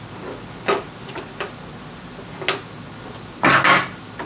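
Light clicks and taps of a circuit board and tools being handled on a bench cutting mat, then a louder double clatter about three and a half seconds in as things are set down.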